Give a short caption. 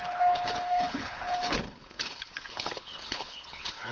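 A car's warning chime sounds steadily with the key in the ignition, among the clicks of keys and handling.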